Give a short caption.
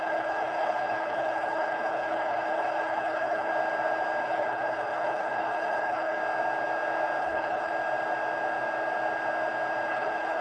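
Handheld embossing heat gun running steadily, its fan blowing hot air with a steady whine over the rush as it melts embossing powder on cardstock.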